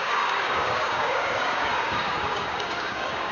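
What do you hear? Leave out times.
Live gym sound from a basketball game: crowd voices, sneakers squeaking on the hardwood and the ball bouncing.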